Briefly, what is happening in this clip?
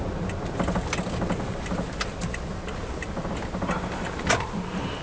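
A vehicle running with a steady low rumble, with irregular sharp clicks and taps scattered through it.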